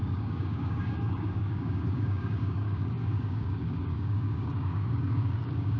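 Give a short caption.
Steady low rumble of distant motor vehicles.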